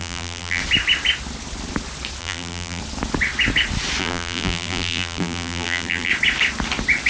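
A bird chirping faintly in quick runs of three to five short, high notes, repeated several times, over soft rustling and light knocks.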